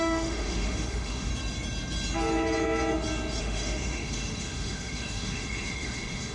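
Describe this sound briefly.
An approaching freight locomotive's multi-note air horn sounds four blasts, long, long, short, long: the standard grade-crossing warning. Under and after it runs the steady low rumble of the slow-moving train.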